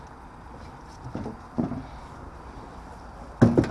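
The front casing of a Vaillant ecoTEC Pro boiler being unclipped and pulled off: a couple of faint knocks, then a loud clatter near the end as the panel comes away.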